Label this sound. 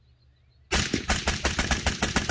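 rifle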